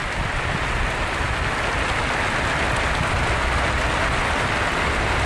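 Heavy rain falling steadily: a dense, even hiss.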